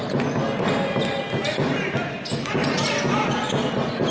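A basketball being dribbled on a wooden court, bouncing repeatedly at a quick, fairly even pace, with arena noise behind.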